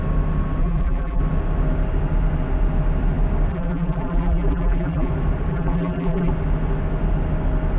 Croatia, Ferry - Rapska Plovidba
Sony PCM-D50 wide